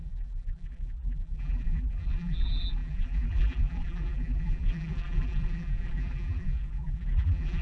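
Outdoor game ambience: a heavy low rumble of wind on the microphone, with a broad rise of hissing crowd and field noise about two seconds in. A short, high whistle blast sounds about a second later.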